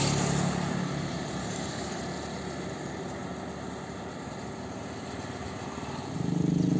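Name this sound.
truck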